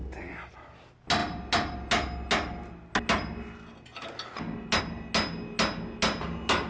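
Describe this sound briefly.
Hammer blows on a steel receiver-hitch bumper bracket at a mini truck's frame, knocking it loose.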